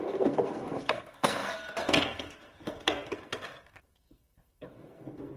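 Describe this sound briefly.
Skateboard wheels rolling on concrete and the wooden board clattering and slapping down as a skater bails, with several sharp knocks.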